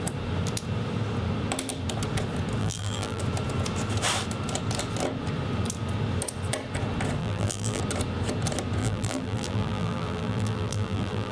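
A screwdriver backing small screws out of a laptop's display hinges, with a close, busy run of small clicks and taps as the screwdriver and hinge are handled.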